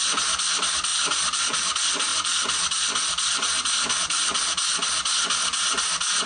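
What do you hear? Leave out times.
Small homemade prototype steam engine running steadily, its exhaust hissing in fast, even puffs.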